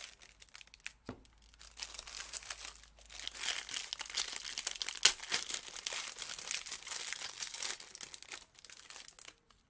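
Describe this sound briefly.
Trading card pack wrappers (Bowman Draft Super Jumbo packs) crinkling and tearing as they are handled and ripped open, in irregular bursts with a few short pauses.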